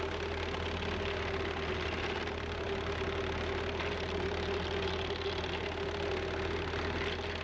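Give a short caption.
Fordson Super Major tractor's four-cylinder engine running steadily under load while pulling a reaper through oats, with the reaper's cutter bar clattering.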